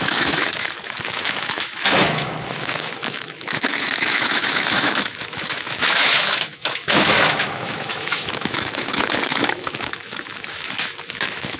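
Plastic bags and packing liner in a shipping box crinkling and rustling as they are handled and pulled out. The crackle is irregular and comes and goes, loudest for a couple of seconds around the middle.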